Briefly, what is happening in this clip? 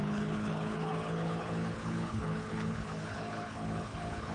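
Cars doing burnouts and donuts: high-revving engines rising and falling in pitch as the throttle is worked, over the screech and hiss of spinning tyres.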